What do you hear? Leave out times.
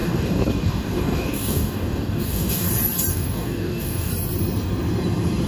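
Double-stack intermodal container well cars rolling past at speed, a steady rumble of steel wheels on rail.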